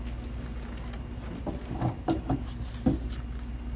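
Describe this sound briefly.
Scattered metallic clicks and clinks of a new front brake caliper and its pads being handled and fitted over the disc rotor.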